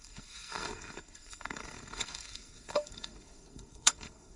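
Rustling of clothing and crunching of packed snow as someone kneels and moves, then two sharp knocks about three and four seconds in, the first with a short metallic ring, as a metal mug and kettle are handled and set down.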